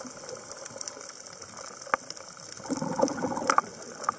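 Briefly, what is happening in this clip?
Underwater recording of a scuba diver breathing.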